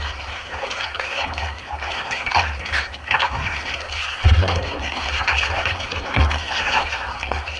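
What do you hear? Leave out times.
River water splashing and rushing along a canoe's hull, a steady wash with irregular low thumps.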